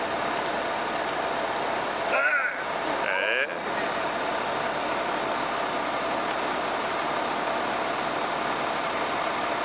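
A parked coach's engine idling steadily, with voices around it. Two short, higher-pitched sounds come in quick succession a little over two and three seconds in.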